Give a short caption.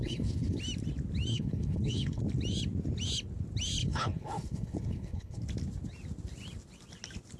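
Newly hatched mute swan cygnets peeping.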